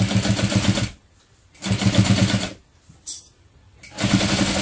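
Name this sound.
sewing machine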